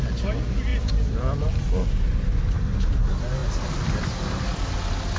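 Low rumble of a car running, heard from inside its cabin, heaviest for the first few seconds and easing after about four seconds, with faint voices over it.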